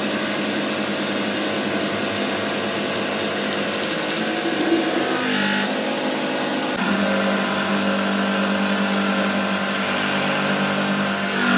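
Hydraulic press's pump motor running with a steady mechanical hum as the ram is driven down. The hum changes and gets louder about seven seconds in, and again briefly about eleven seconds in.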